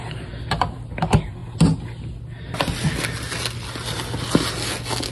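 A few light clicks and one sharp click about two seconds in, then a disposable diaper rustling and crinkling as it is unfolded and fitted on a baby.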